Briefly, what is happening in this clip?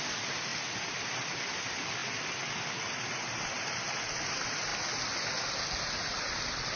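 Small forest brook rushing and splashing over stones: a loud, steady rush of flowing water that swells and eases a little.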